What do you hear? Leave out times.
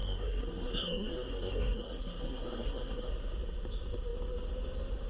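Go-kart running flat out on an indoor track, heard from the kart itself: a steady loud drone with heavy low rumble from wind and vibration on the onboard camera's microphone.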